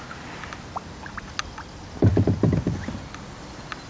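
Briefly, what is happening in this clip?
Kayak paddling.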